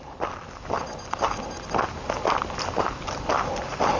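Footsteps walking on a grassy dirt trail, about two steps a second.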